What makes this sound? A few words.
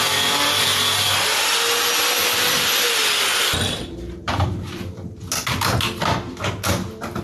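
angle grinder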